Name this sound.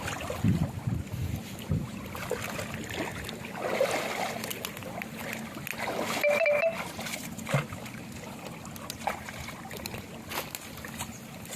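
water splashing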